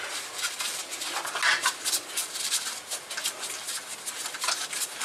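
Light metal clicks and scraping of an Allen key working on the bolts of a rotary vane vacuum pump, with one sharp click about one and a half seconds in.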